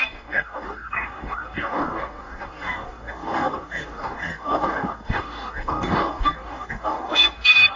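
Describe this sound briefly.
Footsteps brushing through grass on a trail, with a bird dog moving alongside.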